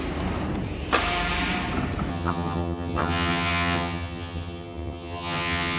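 Bottle cartoning machine being jogged in short runs: its drive and folding mechanism run with a hiss and a faint whine for a second or two at a time, stopping and starting again several times. A short click comes midway.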